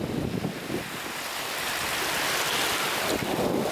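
Shallow seawater sloshing and lapping, with wind rumbling on the microphone; a brighter hiss of moving water swells about halfway through.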